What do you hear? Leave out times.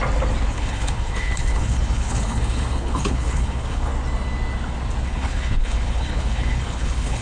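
Boat's engine running steadily at low revs, a low rumble.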